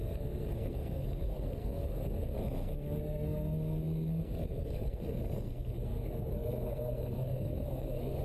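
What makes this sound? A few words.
car engine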